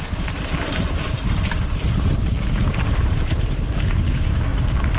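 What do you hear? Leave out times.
Wind buffeting a helmet-mounted GoPro microphone while riding a trail: a loud, rough low rumble with scattered rattling clicks.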